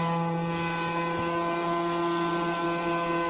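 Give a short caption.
Motor and air propeller of a Dumas radio-controlled airboat running at speed, a steady pitched drone.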